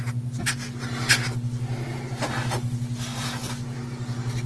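Small plastic paint cups and a craft stirring stick being handled on a plastic-covered table: a few light, scattered clicks and scrapes, over a steady low hum.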